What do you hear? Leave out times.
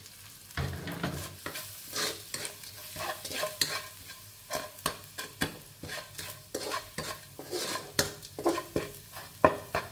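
A spatula scraping and clacking against a nonstick wok in quick, irregular strokes, stirring garlic and chilli satay paste as it fries in oil with a sizzle underneath.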